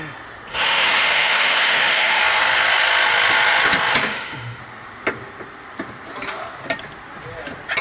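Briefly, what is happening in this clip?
A power ratchet running in four bursts.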